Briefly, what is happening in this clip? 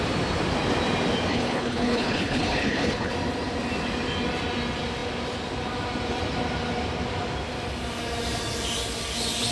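Freight train of autorack cars rolling past, wheels clattering on the rails with steady squealing tones over the rumble.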